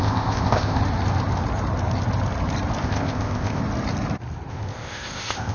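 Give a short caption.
A large pack of leashed dogs walking on asphalt: many paws and claws pattering, with jingling tags and leash clips, over a car's low engine hum.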